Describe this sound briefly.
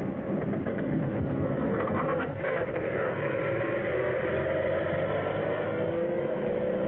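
Vintage automobile engines running at speed, their pitch rising and falling repeatedly as the cars accelerate and ease off, with a few sharp clicks. The sound is muffled, with no high end.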